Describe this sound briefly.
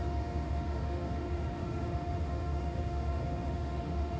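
Aircraft noise heard from inside the cabin: a steady, loud low rumble with several steady whining tones over it, unchanging throughout.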